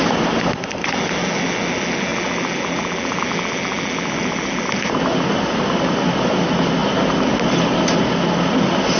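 Thunderstorm downpour: a steady rush of heavy rain with scattered sharp clicks, and a louder knock about half a second in.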